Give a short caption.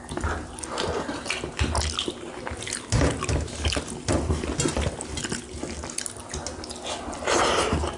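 Two people eating rice and curry by hand from steel plates: chewing and lip-smacking, with fingers mixing and scooping the rice against the plates, heard as irregular short clicks and smacks.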